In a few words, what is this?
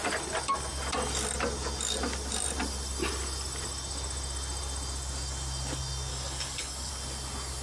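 wrench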